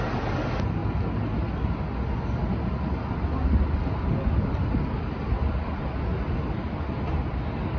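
Steady low rumble of city street traffic, cars running along a wide multi-lane road.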